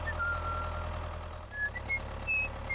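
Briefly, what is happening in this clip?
Tractor engine idling with a steady low rumble. Short, high, whistle-like chirps sound over it every so often.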